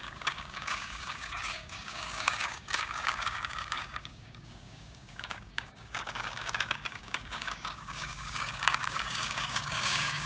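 Small plastic toy trucks pushed by hand, their plastic wheels scraping and crunching over gravel and the plastic trailer deck in several stretches of gritty rolling, with small clicks of plastic.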